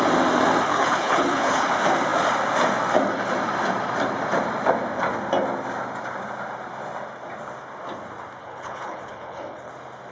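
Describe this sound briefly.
Volvo articulated dump truck's diesel engine running as the hauler drives past.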